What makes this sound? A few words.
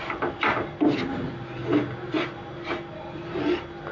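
spatula stirring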